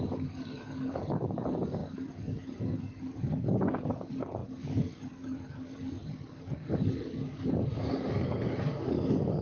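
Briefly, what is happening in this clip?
Diesel passenger train running on the rails: a steady engine hum under irregular rumbling and knocks.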